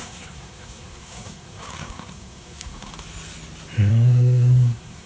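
A man humming one low, steady note for about a second near the end, a thinking 'mmm' while studying; otherwise quiet room tone.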